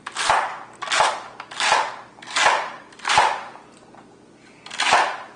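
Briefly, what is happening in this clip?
Chef's knife chopping a bunch of celery on a wooden cutting board.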